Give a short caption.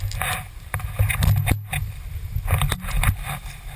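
Wind buffeting the microphone of a pole-mounted action camera in gusts, with sharp knocks and clicks from the camera pole being handled.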